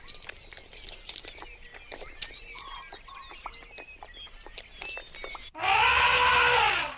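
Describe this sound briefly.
Small birds chirping among faint ticking.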